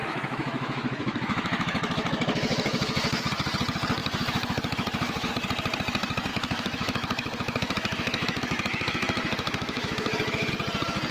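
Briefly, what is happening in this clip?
Homemade circular saw bench running its large blade through a mahogany log, ripping it lengthwise into rafter timber. It sounds loud and continuous, and the tone shifts a few times as cuts start and finish.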